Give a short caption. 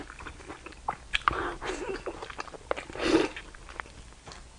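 A person biting and chewing braised pig trotter close to the microphone: a steady run of small mouth clicks, with a few louder bites spread through.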